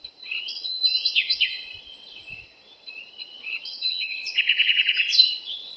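A songbird singing varied phrases of high chirps and whistled sweeps, with a quick trill of rapidly repeated notes near the end.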